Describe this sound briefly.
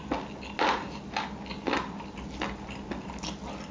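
Close-up mukbang eating sounds: a man chewing mouthfuls of biryani, with many irregular wet smacks and clicks of the mouth, and soft squishing as his fingers mix and scoop the rice.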